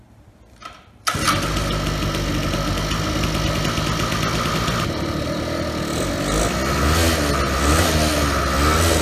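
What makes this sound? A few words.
scooter engine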